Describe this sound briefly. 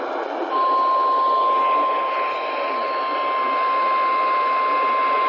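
Weather radio receiving a NOAA Weather Radio broadcast: static-laden hiss.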